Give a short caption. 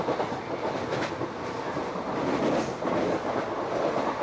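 Passenger coach's wheels rolling on the rails at speed.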